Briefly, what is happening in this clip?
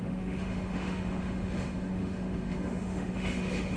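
A steady low hum runs throughout, with a few faint scrapes as a knife is drawn around the rim of a steel plate, cutting a circle out of thinly rolled layered dough.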